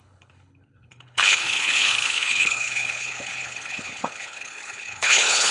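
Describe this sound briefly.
A 100 mm handheld angle grinder fitted with a toothed wood-cutting saw blade in a homemade base plate.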